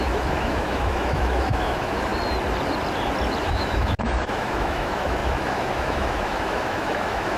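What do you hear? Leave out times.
Steady hiss of flowing river water, with low wind rumble on the microphone.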